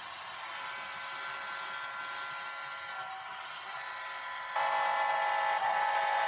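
A model diesel locomotive's onboard sound system plays a steady diesel engine sound. About four and a half seconds in, a loud horn blast comes in, holds for about two and a half seconds and cuts off sharply.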